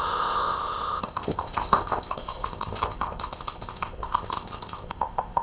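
Mouth sounds made into a small cup held against the lips. A steady breathy hiss lasts about a second and a half and cuts off suddenly, then comes a quick run of clicks and pops, several a second.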